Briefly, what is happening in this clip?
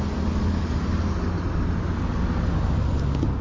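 Road traffic.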